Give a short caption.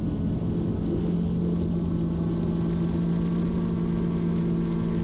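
Quadcopter drone's propellers and motors humming loud and steady, heard through the drone's own onboard camera.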